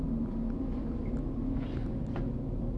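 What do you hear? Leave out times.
Steady low hum of a small tiled restroom, with a few faint ticks.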